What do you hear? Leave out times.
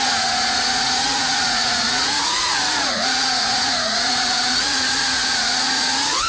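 FPV quadcopter's brushless motors and propellers, heard from the onboard camera as a loud buzzing whine whose pitch rises and falls continually with the throttle.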